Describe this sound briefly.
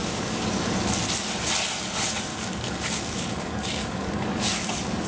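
Food sizzling as it fries in a pan.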